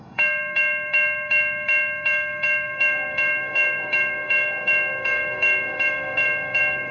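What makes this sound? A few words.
train horn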